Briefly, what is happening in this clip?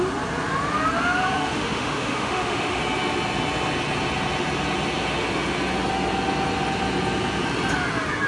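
Lodge and Shipley metal lathe spindle running under power: a click.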